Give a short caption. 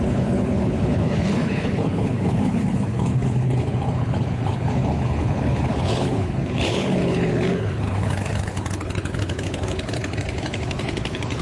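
Classic muscle cars and hot rods driving slowly past one after another, their engines running with a low, continuous rumble.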